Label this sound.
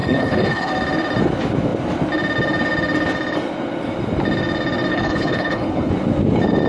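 level crossing alarm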